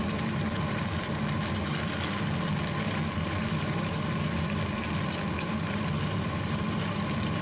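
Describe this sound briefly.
Battered banana fritters sizzling steadily in hot oil in a frying pan.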